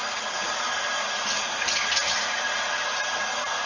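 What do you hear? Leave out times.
Tap water running steadily into a bathroom sink, with a few faint knocks.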